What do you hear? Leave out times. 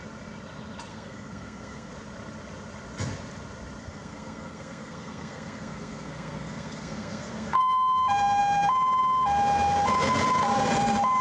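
MAN TGM fire engine's diesel running as it pulls out.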